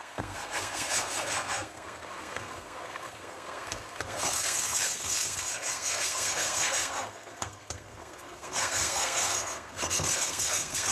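Wooden spatula stirring and scraping across a non-stick pan while a creamy mushroom sauce bubbles and sizzles. The scraping comes in two longer, louder spells, about four seconds in and again about eight and a half seconds in.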